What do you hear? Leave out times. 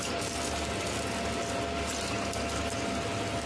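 Steady hum with a thin high whine from a glass-top electric hob running on high heat under a saucepan of rice and water.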